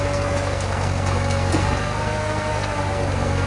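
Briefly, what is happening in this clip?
Vintage cable-operated crawler power shovel's engine running steadily while the machine digs and raises its dipper, with a whining tone from its drive and winch gearing that changes pitch a few times as the dipper is worked.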